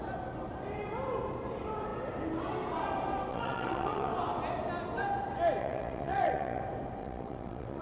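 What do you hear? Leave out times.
Basketball game sounds in an echoing gym: a ball bouncing on the hardwood court under a steady hubbub of overlapping voices.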